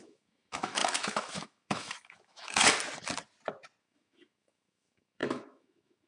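Cardboard lid of a retail trading-card box being torn open: a few rough tearing and crinkling bursts, the loudest about two and a half seconds in, then one shorter rustle near the end.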